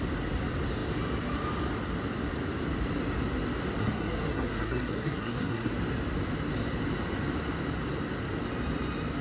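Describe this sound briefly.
New Jersey Transit multilevel commuter train pulling out of the station, its cars rolling past with a steady rumble and a faint high whine.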